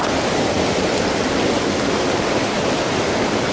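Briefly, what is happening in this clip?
Steady rush of flowing water, a mountain stream or waterfall, with a few faint steps on the trail.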